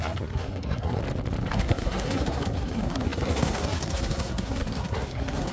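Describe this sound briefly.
Strong storm wind gusting against the microphone as a loud, rumbling buffeting.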